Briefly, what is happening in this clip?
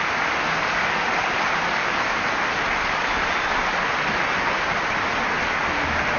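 Concert-hall audience applauding.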